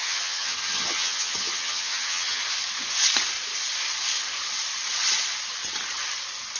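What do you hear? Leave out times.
Marinated chicken pieces sizzling steadily in hot mustard oil in an iron kadai. The metal spatula clicks and scrapes against the pan a few times as the meat is stirred.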